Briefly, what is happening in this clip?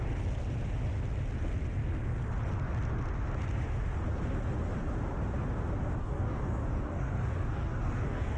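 Loud wind rushing over a GoPro's microphone at riding speed, mixed with a snowboard's edges scraping over hard snow. The scrape swells and fades several times through the run.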